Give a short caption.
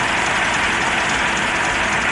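Heavy diesel engine of an LTMG LT955 wheel loader running steadily, with a low knocking rumble.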